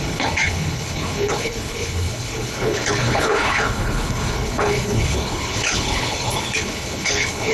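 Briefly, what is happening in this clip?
Steel spoon stirring diced raw banana in a non-stick frying pan, with irregular sharp clicks as the spoon knocks and scrapes against the pan.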